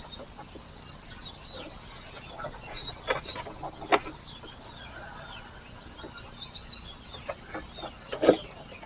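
Birds chirping faintly in the background, with a few soft knocks, the loudest near the end.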